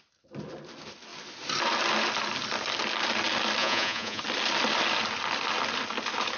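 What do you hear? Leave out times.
Ice cubes pouring from a bag into a glass pitcher and spilling across a tabletop.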